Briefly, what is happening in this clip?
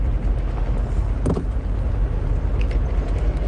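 Steady low rumble of wind buffeting the microphone, with short sharp clicks and cracks scattered through it as scissors snip through cooked king crab leg shell.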